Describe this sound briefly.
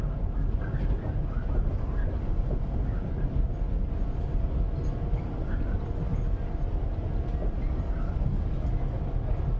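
Running sound inside a JR 115-series electric train's motor car on the move: a steady, loud rumble of wheels on rail with a steady humming tone and faint short squeaks.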